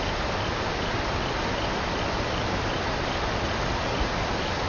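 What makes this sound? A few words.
river rapids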